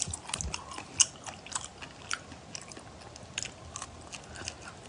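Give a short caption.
A person biting and chewing whole shrimp in their shells, with many sharp, irregular crunches and cracks as the shells break.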